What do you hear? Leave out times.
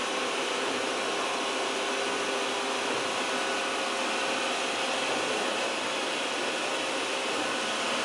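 Large gantry milling machine face-milling a metal plate with coolant: a steady, loud cutting noise from the spinning cutter, with a faint steady whine.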